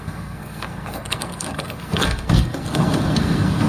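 A front door and a glass storm door being opened: a few small latch and handle clicks, then two sharp clunks about two and a half seconds in. After them, steady road traffic noise from outside comes in.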